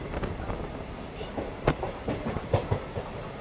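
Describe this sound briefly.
Mumbai suburban local train running at speed, heard from on board.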